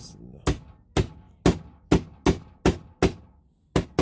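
A hammer tapping a freshly glued wooden joint together, about ten sharp taps at roughly two a second, with a short pause before the last two.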